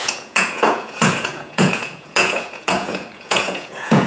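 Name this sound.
countertop knocks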